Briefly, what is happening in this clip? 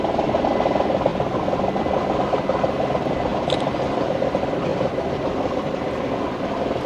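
Metre-gauge Rhaetian Railway passenger train rolling over a stone viaduct: a steady rumble of wheels on rails that slowly fades as the train moves away, with a few faint high ticks.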